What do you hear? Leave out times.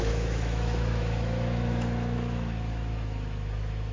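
Jeep Wrangler Rubicon's engine pulling the SUV up a steep dirt slope, a steady low drone under load.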